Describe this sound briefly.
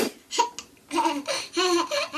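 A toddler giggling in a string of short, high-pitched bursts, with a few sharp breathy catches between them: hiccuping giggles.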